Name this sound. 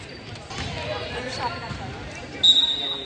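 scoreboard horn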